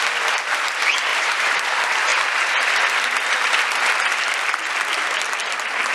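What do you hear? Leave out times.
Large theatre audience applauding: dense, steady clapping of many hands.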